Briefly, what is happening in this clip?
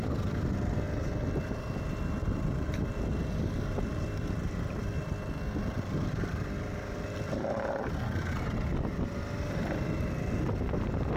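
Fishing boat's engine running steadily under way, with wind buffeting the microphone and water rushing past the hull.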